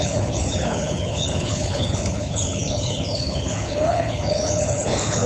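Brown-chested jungle flycatcher calling faintly: a scattered run of short, high chirps and quick falling whistles over a steady low hum.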